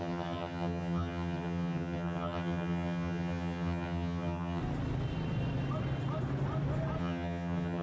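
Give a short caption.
City street sounds: traffic noise with short car-horn toots and people's voices.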